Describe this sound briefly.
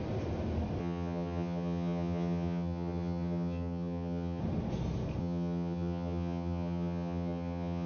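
The Cummins ISL diesel engine of a NABI 416.15 transit bus running, heard from the rear seats as a steady low rumble.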